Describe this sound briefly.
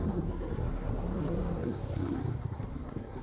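Open-top jeep's engine running as it drives along a rough mountain road, with a steady low rumble from the engine and tyres, heard from inside the open jeep.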